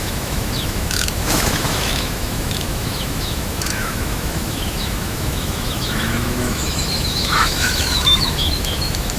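Small birds chirping and calling in short high notes over a low outdoor rumble of wind on the microphone, with a brief rustle just after the start and another about one and a half seconds in.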